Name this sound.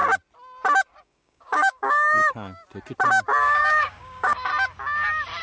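goose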